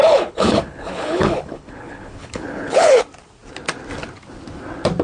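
Cordless drill run in a few short bursts, backing sheet-metal screws out of a stove pipe joint, with sharp metallic clicks between them.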